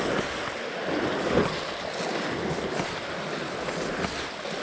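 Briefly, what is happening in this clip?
Sea waves washing against a rocky shore, rising and falling in surges, with wind buffeting the microphone.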